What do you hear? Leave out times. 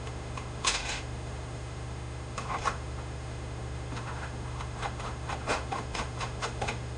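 Small metal clicks and ticks as a Grover 502C locking tuner is fitted into a guitar headstock by hand. The clicks are separate and scattered.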